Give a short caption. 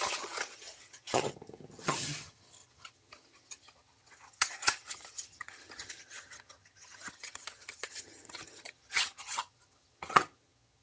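Hands handling paper and cardboard packaging.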